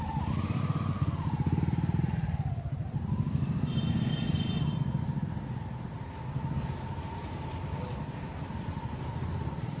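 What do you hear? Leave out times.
City street traffic: vehicle engines running with a steady low rumble and a wavering whine, and several short horn honks scattered throughout.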